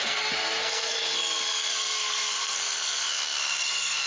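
Metabo sliding mitre saw cutting through a bundle of wooden strips: the motor and blade make a steady whine over a rasping cut, and the pitch sags slightly as the blade works through the wood.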